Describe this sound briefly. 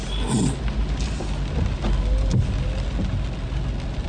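Car interior noise in the rain.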